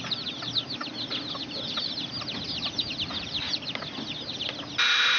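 Chicks peeping, a dense run of short falling chirps. About four and a half seconds in, a power drill starts up suddenly and much louder with a steady whine, drilling the hole for the fan through the coop wall.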